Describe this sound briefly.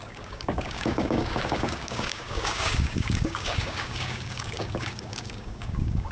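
Water splashing and lapping around a kayak as it is paddled, with irregular splashes from the paddle strokes and wind on the microphone.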